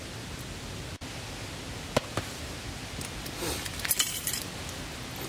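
Small objects handled on a mat: two sharp clicks, then a cluster of light clinks and a short clatter, as a smartphone is picked up and its charging cable pulled free, over a steady background hiss.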